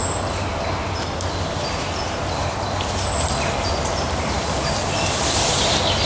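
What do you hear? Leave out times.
Woodland birdsong.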